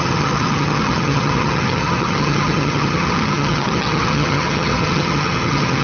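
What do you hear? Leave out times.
JCB 3DX backhoe loader's diesel engine running steadily as the backhoe arm digs soil, with a few brief sharp knocks.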